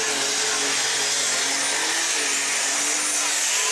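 A Super Stock pulling tractor's turbocharged, methanol-fuelled engine running flat out under load during a pull: a loud, steady drone whose pitch dips slightly about two seconds in.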